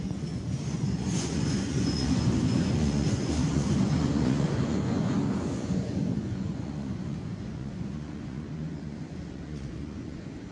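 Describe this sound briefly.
Subway train passing through the station.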